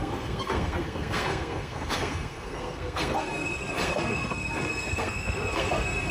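New York City Subway L train rolling through a station without stopping, its wheels clacking over rail joints over a low rumble. A steady high-pitched wheel squeal sets in about three seconds in.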